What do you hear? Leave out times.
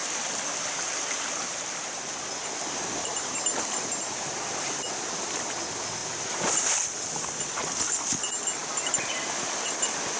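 Shallow mountain stream running over rocks.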